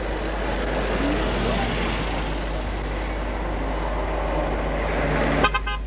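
Road traffic passing close, then a vehicle horn sounded in a rapid series of short toots near the end.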